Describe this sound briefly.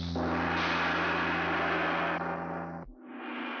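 Film soundtrack effect.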